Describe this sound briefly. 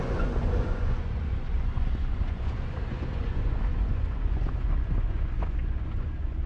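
Wind rumbling on the microphone over a vehicle running on a dirt trail.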